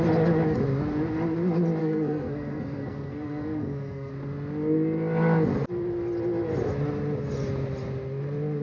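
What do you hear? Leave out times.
Can-Am Maverick X3 race UTV's three-cylinder engine running hard under load, heard from inside the cab.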